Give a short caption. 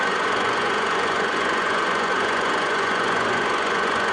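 8mm film projector running steadily: a continuous mechanical whir and clatter with a steady high hum over it.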